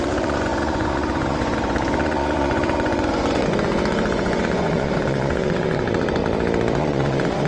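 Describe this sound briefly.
Two-stroke chainsaw running at full throttle with a steady high pitch.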